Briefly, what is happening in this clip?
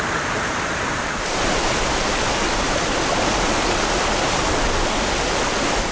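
Steady outdoor rushing noise of wind and water at a loch shore, changing level and tone sharply at three points as the shots change.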